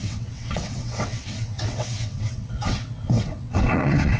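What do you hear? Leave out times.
A spoon stirring and scraping in a stainless steel mixing bowl as flour is worked by hand into a stiff creamed butter-and-sugar dough: irregular knocks and scrapes.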